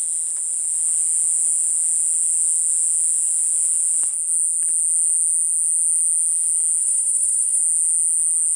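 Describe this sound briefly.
Continuous high-pitched trilling of night insects, unbroken and steady, with a faint low haze underneath.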